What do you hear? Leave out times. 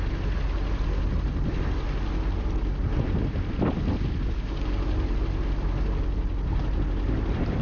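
A small boat's outboard motor running steadily, driving the boat along, as an even drone.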